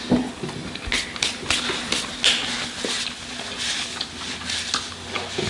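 Close-up mouth sounds of eating fried seafood: chewing with wet smacks and scattered sharp clicks, the loudest about two and a half seconds in.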